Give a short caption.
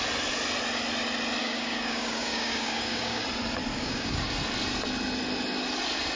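Pressure washer running steadily while spraying foam through a foam cannon, a motor hum and spray hiss that waver in pitch.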